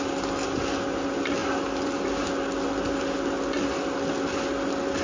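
Fried anchovies and garlic being stirred and tossed in a nonstick frying pan with a wooden spatula and chopsticks over very low heat: a light sizzle and scraping with a few soft taps, over a steady hum.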